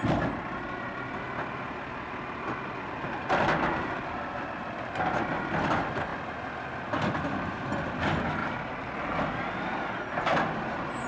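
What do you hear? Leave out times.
Autocar ACX garbage truck's engine running while its DaDee Scorpion automated side-loader arm picks up and dumps trash carts, with many sharp bangs and clatters of the carts being shaken against the hopper.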